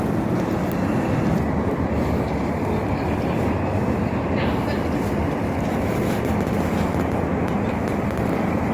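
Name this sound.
wind chime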